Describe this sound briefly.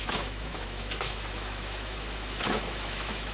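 Mini excavator bucket digging into a beaver dam in a stream: a steady rush of water and engine noise, broken by sharp cracks and knocks of branches and debris.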